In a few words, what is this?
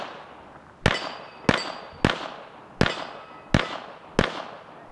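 gunshot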